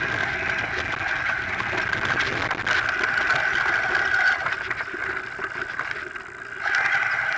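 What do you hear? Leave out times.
Mountain bike ridden over a rough, rocky dirt trail: a loud steady rush of tyre and wind noise with constant rattles and knocks from the bike jolting over stones.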